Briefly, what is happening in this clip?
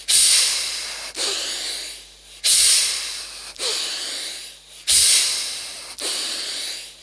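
Bhastrika (bellows breath) pranayama.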